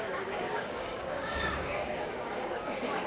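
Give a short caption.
Audience chatter in an auditorium: many voices talking at once in a steady hubbub, with no one voice standing out.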